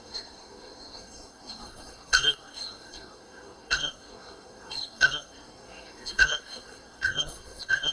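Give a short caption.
Male bare-throated bellbird calling with short, sharp, ringing notes.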